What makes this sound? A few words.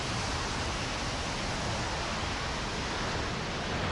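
wind noise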